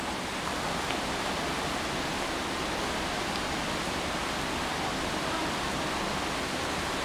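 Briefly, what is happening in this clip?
Steady, even rushing noise with no distinct events and no rise or fall.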